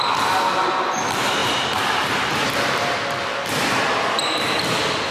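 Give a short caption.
Basketball dribbled on a hardwood gym floor, the bounces ringing in the hall, with short high squeaks at several points.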